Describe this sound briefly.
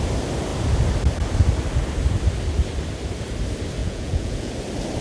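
Rough sea surf breaking and washing up a pebble beach, with gusty wind buffeting the microphone.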